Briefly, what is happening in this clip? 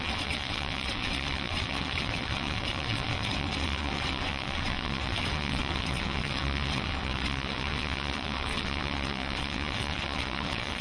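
Water from a stone fountain falling and splashing into its basin: a steady rush.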